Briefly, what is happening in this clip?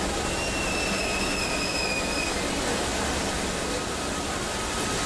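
Crush-tear-curl (CTC) tea-processing machines running: electric motors, rollers and conveyor belts making a steady loud mechanical din.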